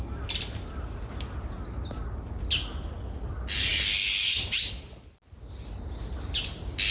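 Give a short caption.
Azure-winged magpies calling faintly: a run of short, rising chirps.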